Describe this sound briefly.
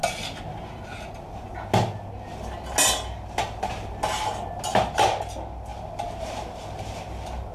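Metal casing parts of a computer power supply being handled and set down on a workbench: a scattered series of sharp metallic clanks and knocks, some loud, over a steady hum.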